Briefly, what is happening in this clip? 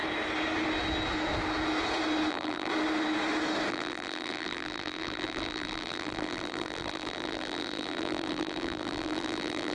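McDonnell Douglas MD-11 freighter's three jet engines running at low taxi thrust: a steady drone over a rushing noise.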